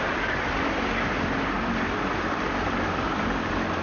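Steady rushing noise of a small boat under way on a lake, with a faint low motor hum beneath it.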